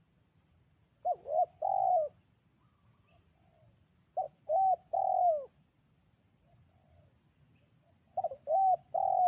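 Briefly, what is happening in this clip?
Spotted dove (tekukur) cooing.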